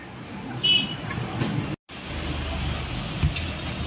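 Steady street traffic noise, a low rumble with a brief high squeak about a second in and a small knock later. The sound drops out for a moment about two seconds in.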